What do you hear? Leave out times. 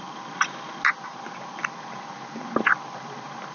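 Eating sounds: a scatter of short clicks and taps, about a dozen, from a fork on a foil pan and the chewing of cheesecake, over a faint steady hum.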